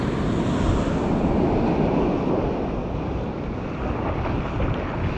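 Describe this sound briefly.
Wind buffeting the microphone over the steady wash of surf breaking on the shore.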